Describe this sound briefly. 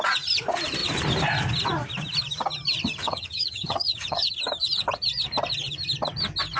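Gamefowl chicks about a week old peeping constantly in rapid, short falling chirps, with the mother hen clucking among them.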